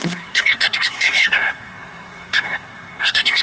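Cockatiel giving a run of short, soft chirps about half a second in and a few more near the end, with a single light knock just before the first chirps.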